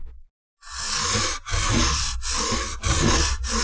Sound effects > Objects / House appliances
Pencil - Writing and Taps
Intense scribbling, tapping, and writing with a pencil on a piece of paper.
note, tapping, studying, crayon, writing, paper, chalkboard, shading, chalk, drawn, written, pencil, tap, drawing